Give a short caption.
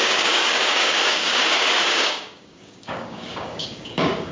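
Water spraying hard from a hose spray nozzle onto an emulsion-coated screen-printing screen and into a washout sink, washing out the unexposed emulsion to develop the stencil. The spray stops and starts several times, with quieter splashing in the gaps.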